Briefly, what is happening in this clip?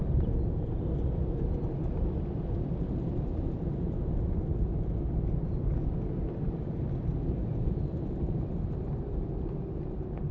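A small vehicle sets off and drives along a paved road.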